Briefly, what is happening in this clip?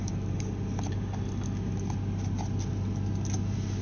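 Toyota Avalon engine idling steadily, a low even hum heard inside the cabin. Over it come scattered light clicks and taps as a plastic dash cam and its power cord are handled.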